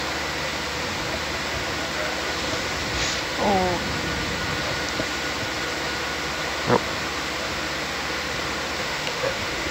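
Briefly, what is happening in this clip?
Steady hiss and hum of control-room ventilation fans running at full speed, broken by a few brief faint knocks and a short snatch of a voice.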